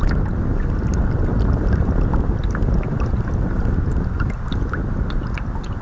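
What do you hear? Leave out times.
Water rushing and slapping against the hull of a radio-controlled model sailboat under way, heard from a camera on its deck, with wind buffeting the microphone and scattered small ticks and splashes.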